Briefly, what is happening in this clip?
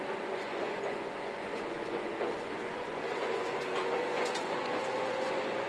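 JR Shikoku N2000-series diesel multiple unit heard from the front of the cab as it accelerates.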